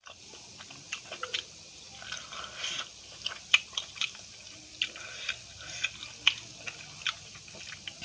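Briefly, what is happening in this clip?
Close-miked chewing of a mouthful of rice and potato curry eaten by hand, with many short wet mouth clicks and lip smacks.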